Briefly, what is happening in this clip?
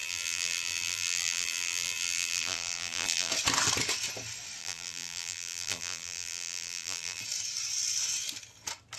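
Plastic clicks and knocks as the toy trains are handled on the plastic track.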